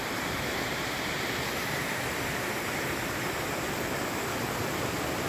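Steady rushing of river water running high and fast after rain, an even noise with no breaks.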